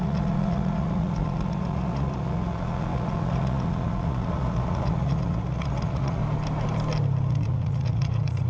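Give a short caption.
Side-by-side UTV engine running steadily under way.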